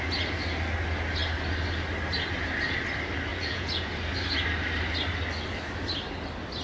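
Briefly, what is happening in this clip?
Amtrak passenger train of stainless-steel coaches pulling away along the tracks.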